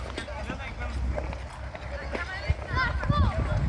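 Distant voices of people skating, scattered calls and shouts that rise and fall in pitch, with a cluster of calls about three seconds in, over a steady low rumble and a few low thumps.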